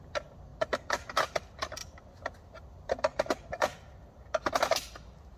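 Irregular sharp clicks and knocks of hands handling hard objects on a plastic folding table, in quick clusters about a second in and again from about three to five seconds in.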